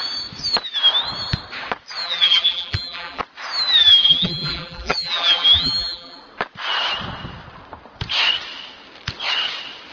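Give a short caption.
Brightstar 'Dynasty' multi-shot firework going off.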